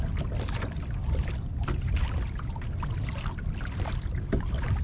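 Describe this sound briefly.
Many small clicks, rattles and scrapes of fishing gear and a freshly caught grouper being handled aboard a kayak.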